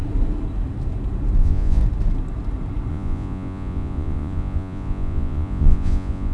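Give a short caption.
Car driving along a street, heard from inside the cabin: a steady low rumble of engine and tyres on the road, swelling briefly a couple of times.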